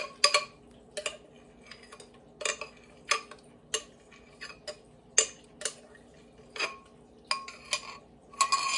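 Irregular sharp clicks and light taps, about one or two a second, some with a short ring, as a glass measuring cup is tipped out and drained into a stainless steel stand-mixer bowl.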